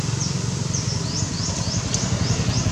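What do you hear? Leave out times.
Outdoor ambience: continuous high-pitched rapid chirping.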